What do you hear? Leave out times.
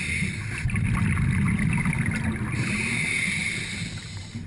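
Scuba diver breathing through a regulator, heard underwater.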